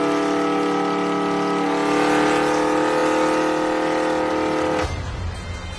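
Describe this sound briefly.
Classic Dodge Charger muscle car's engine running hard at high revs.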